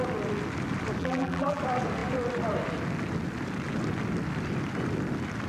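Indistinct speech, distant and unclear, over a steady rushing noise of outdoor location sound. A brief rising whistle-like tone comes near the end.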